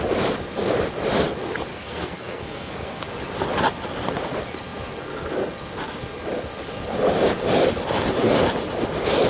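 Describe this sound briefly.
A horse shifting and stepping in soft arena dirt under a rider.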